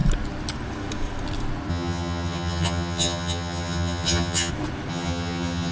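Fork and knife clinking and scraping against a plate of salad: a scattering of short, sharp ticks, a few a second at most.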